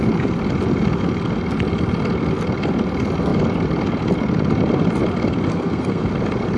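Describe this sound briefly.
Steady rushing wind and road noise picked up by a camera mounted on a moving bicycle on pavement.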